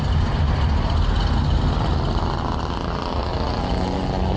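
Motorcycle engine idling: a steady low rumble.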